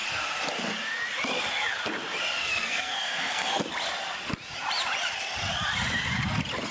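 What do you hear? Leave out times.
Radio-controlled monster trucks racing on a concrete floor: their motors whine, rising and falling in pitch with the throttle, over tyre noise.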